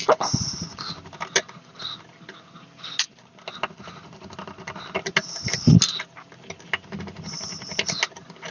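Small screwdriver tip clicking and scraping against the thin metal shield of a circuit board as the shield is pried off. Scattered light taps, with a louder knock about five and a half seconds in.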